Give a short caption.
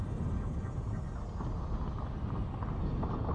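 Mountain bike riding fast down a dry dirt trail: wind rushing over the microphone and tyres rolling over the dirt, with scattered rattles and knocks as the bike hits bumps.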